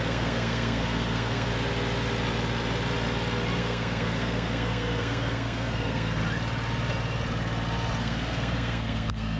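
John Deere 5065E tractor's diesel engine running steadily under load as it pulls a disc harrow through soil.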